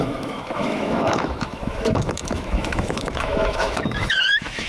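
Stunt scooter riding a skatepark ramp: the wheels rumble over the surface, with many sharp clacks and knocks from the deck and wheels hitting the ramp.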